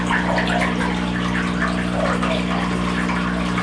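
Room tone: a steady low electrical hum with a constant hiss underneath.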